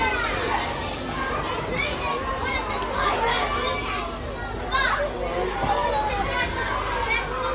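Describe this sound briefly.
Busy background din of many children's voices, chattering and calling out over one another, as in a crowded play area.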